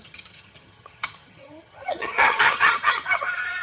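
Loud, excited shouting by several voices, starting about halfway through, after one sharp click about a second in.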